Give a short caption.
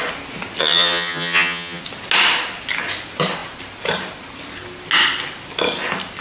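Metal spoons clinking and scraping against plates of food as two people eat.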